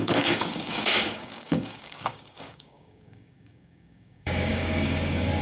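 Plastic packaging rustling and small items clicking as they are handled, then a near-quiet pause. About four and a half seconds in, a steady low hum with hiss starts abruptly.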